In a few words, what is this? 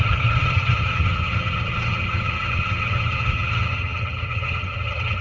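dragster engine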